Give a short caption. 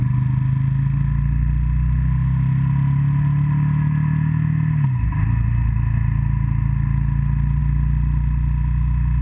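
Motorcycle engine running under way at road speed.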